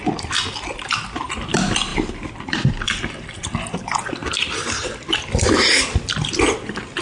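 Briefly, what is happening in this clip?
Several people eating saucy tteokbokki rice cakes: wet slurping and chewing, with chopsticks clicking against bowls now and then.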